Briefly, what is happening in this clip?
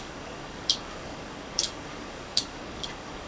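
Crops Spider X cable lock's combination dials clicking as they are turned by hand.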